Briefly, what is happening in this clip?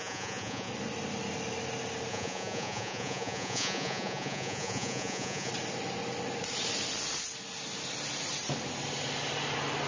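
CNC plasma cutter's arc hissing steadily as it cuts steel plate, over a steady hum.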